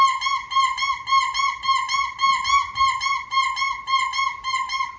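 A high squeak repeated rapidly and evenly, about five squeaks a second, each on the same pitch.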